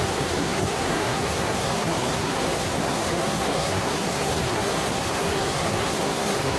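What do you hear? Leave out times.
Small mountain waterfall rushing steadily into a plunge pool.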